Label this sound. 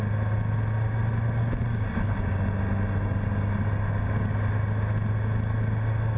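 motorcycle engine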